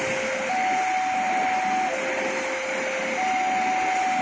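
Railway level-crossing warning alarm sounding a slow two-tone signal, a higher and a lower tone taking turns about every 1.3 s, over the steady rush of passenger coaches rolling past on the rails.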